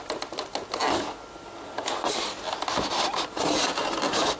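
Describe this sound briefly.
A stuck cardboard box lid being worked loose by hand: irregular scraping and rubbing of cardboard with scattered knocks and rustles.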